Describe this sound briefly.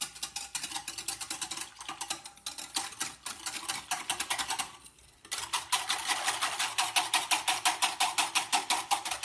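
Wire balloon whisk beating matcha powder into oat milk in a stainless steel saucepan, the wires rattling against the metal pan in rapid, even strokes to break up every lump.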